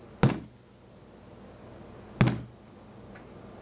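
A hand banging on a tabletop twice, about two seconds apart, each a single sharp knock with a short ring after it.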